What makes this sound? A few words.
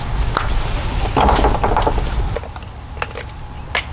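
wood chopping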